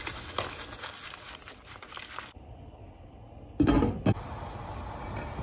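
Paper pouch of dried herbs crinkling as it is handled, for about two and a half seconds. About three and a half seconds in, two sharp knocks as a glass lid is set on a cooking pot, followed by a faint steady hiss.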